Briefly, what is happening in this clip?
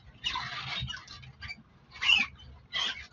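Short, irregular squeaks and squelches of wet hands rubbing the rim of a soft clay pot as it is shaped on a potter's wheel.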